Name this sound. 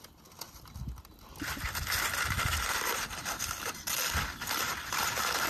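aluminium foil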